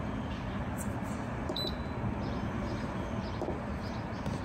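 Instant Pot control panel giving one short, high beep about two seconds in as a button is pressed, with a few faint clicks of the buttons.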